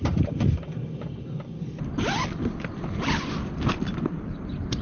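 A nylon SUP carry bag rustling and swishing in short strokes as an inflatable paddle board is pulled out of it, after a few soft knocks in the first two seconds.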